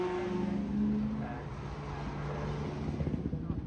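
McLaren twin-turbo V8 supercar driving past, its engine note rising briefly and then dropping in pitch about one and a half seconds in as it goes by. Low wind buffeting on the microphone comes in near the end.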